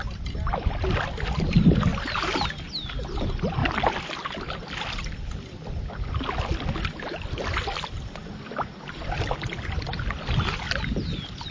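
Double-bladed kayak paddle dipping into river water stroke after stroke beside a small sit-on-top kayak, with splashes and water dripping off the blades.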